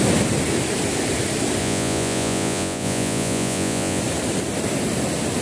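Steady rushing of a rocky mountain river running over rapids.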